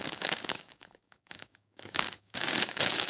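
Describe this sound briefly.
Crinkly plastic snack packets being handled and crumpled.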